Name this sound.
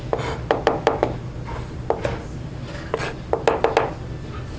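knife chopping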